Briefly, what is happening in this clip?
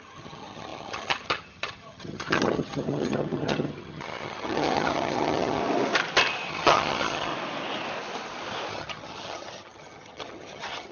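Skateboard wheels rolling on rough concrete, with several sharp clacks of the board popping and landing.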